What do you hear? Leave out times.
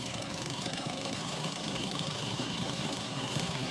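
Small internal-combustion engine of a 7 1/4 inch gauge miniature locomotive running steadily as it hauls a passenger train, getting louder as the train draws closer.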